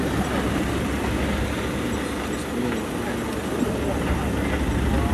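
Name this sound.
car engine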